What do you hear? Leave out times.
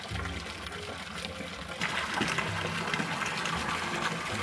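Water pouring from a bamboo pipe into a swimming pool.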